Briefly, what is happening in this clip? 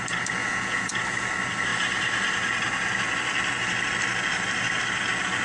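Model train running on a layout.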